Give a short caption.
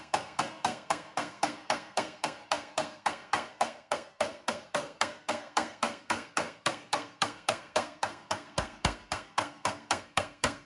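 Small hammer tapping on a motorcycle's tank cover to shape it. A few separate blows come first.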